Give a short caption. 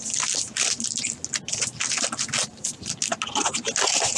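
Foil trading-card pack wrappers crinkling and rustling in a quick run of short crackles as a stack of packs is handled.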